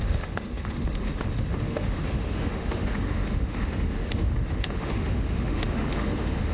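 Mountain bike rolling fast down a dirt and gravel trail: wind buffeting the action camera's microphone over the tyres running on loose ground, with frequent sharp clicks and rattles from stones and the bike.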